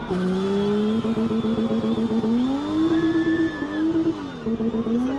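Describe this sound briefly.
BMW M20 straight-six engine held at high revs while a car spins, the engine note repeatedly dropping and climbing back as the throttle is worked, over tyre noise.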